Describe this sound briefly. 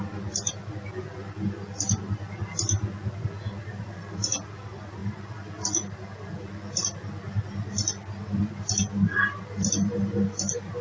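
Computer mouse clicking: about twenty faint, sharp single clicks at irregular intervals, over a faint low steady hum.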